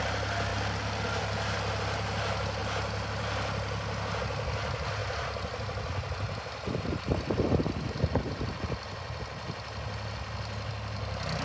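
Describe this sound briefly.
David Brown 880 tractor's three-cylinder engine running at low speed as the tractor is driven.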